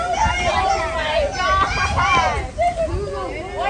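Several children talking and calling out over one another at once, their voices high and overlapping, loudest in the middle.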